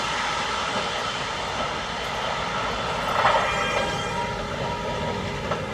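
Keikyu electric trains running through the station: a steady rolling rumble with a whine of several held tones from the motors, slowly easing off toward the end.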